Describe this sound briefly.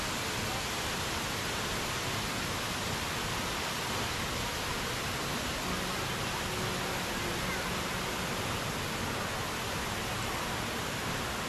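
High waterfall: a loud, steady rush of falling water.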